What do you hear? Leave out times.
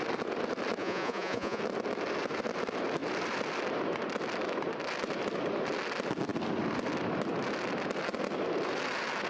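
Aerial firework shells bursting in a display.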